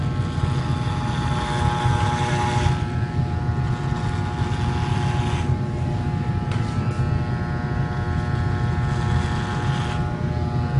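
Corded electric hair clippers running with a steady buzz, shaving a scalp close. The sound grows louder and rougher twice, about one and a half to two and a half seconds in and again from about six and a half to nine and a half seconds in.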